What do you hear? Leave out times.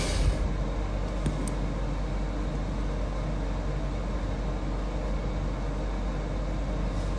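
Steady droning background noise.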